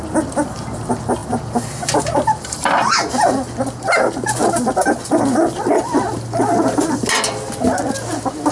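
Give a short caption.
A litter of three-week-old Brittany puppies whining and squeaking, with many short high calls overlapping one another and a few sharp clicks or knocks among them.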